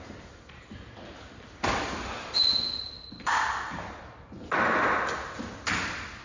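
Table tennis ball hitting paddles and the table: six sharp clicks roughly a second apart, loudest about four and a half seconds in, each ringing on in the large room.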